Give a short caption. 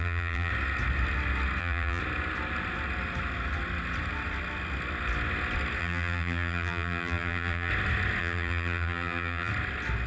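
Paramotor engine and propeller running steadily, with wind buffeting the microphone; the engine note slowly grows louder.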